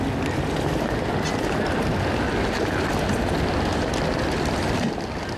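Vaporetto water bus under way on the canal: steady engine rumble and water wash, with wind buffeting the microphone. A brief knock comes about five seconds in, after which the noise is a little quieter.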